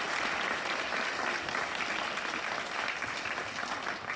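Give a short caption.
Audience applauding.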